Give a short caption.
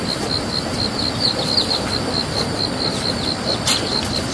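Farm poultry heard faintly.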